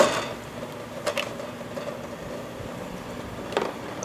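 Metal tongs clinking against a steel pot and the parts in it: one sharp clink just after the start, then two fainter clicks, over a faint steady hiss.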